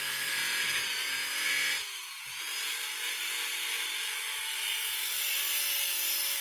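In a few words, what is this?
power tool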